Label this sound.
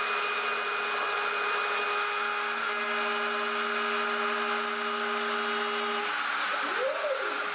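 CNC router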